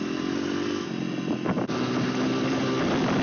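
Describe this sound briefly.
Dirt bike engine heard from the rider's seat, pulling up through the gears in a series of rising sweeps.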